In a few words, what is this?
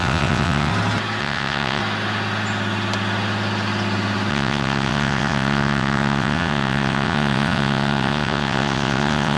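diesel engine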